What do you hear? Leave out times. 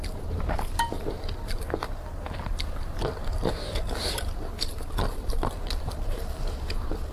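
A person slurping and chewing spicy noodles, with many quick mouth clicks and smacks throughout.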